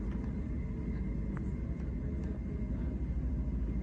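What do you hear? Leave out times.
Cabin noise of a Boeing 717 on its takeoff roll. A low rumble of engines and wheels on the runway grows steadily louder under a faint, slightly rising engine whine, with a few light clicks and rattles.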